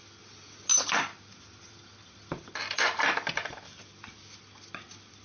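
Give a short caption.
Small metal and plastic RC helicopter parts and tools clicking and clattering as they are handled.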